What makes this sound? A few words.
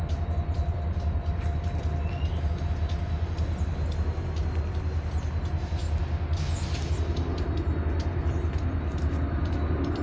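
diesel locomotive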